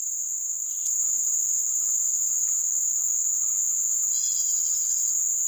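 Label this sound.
insects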